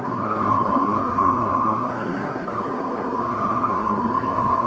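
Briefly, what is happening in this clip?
Honda Africa Twin motorcycle rolling at low speed, its engine and road noise running steadily.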